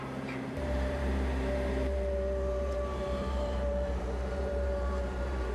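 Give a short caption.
Mustang 2044 skid-steer loader's engine running.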